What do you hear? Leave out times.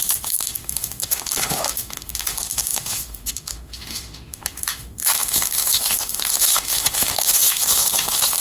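Foil Pokémon booster pack crinkling in the hands and being torn open.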